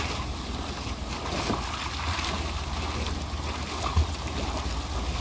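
Fountain jet splashing steadily into its basin as a Boston Terrier splashes through the spout, with low wind rumble on the microphone and a brief low bump about four seconds in.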